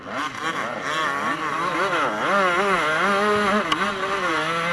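KTM motocross bike's engine revving hard under racing throttle, its pitch swooping up and down again and again as the rider works the throttle and gears. It is quieter for the first half-second, then picks up.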